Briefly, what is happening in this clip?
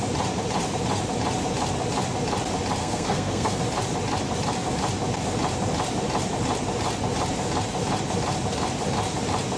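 Screw-making machines running in a factory: a loud, fast, steady clatter of repeated metal strokes.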